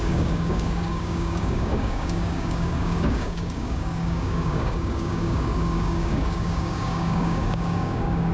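A boat's engine running steadily under way, a constant hum over an even rush of wind and water.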